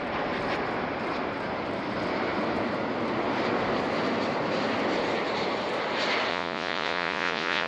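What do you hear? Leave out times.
An Airbus A350-900's Rolls-Royce Trent XWB turbofans on final approach: a loud, steady rushing jet noise as the airliner passes close by just before touchdown.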